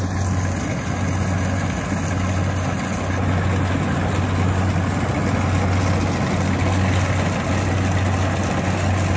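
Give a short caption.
Kubota combine harvester's diesel engine and machinery running while it cuts rice: a loud, steady drone with a low hum that pulses regularly.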